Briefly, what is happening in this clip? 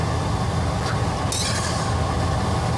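Metal spatula scraping and clinking against a steel wok while stir-frying rice vermicelli with cabbage: a handful of short, sharp scrapes at uneven intervals over a steady low rumble.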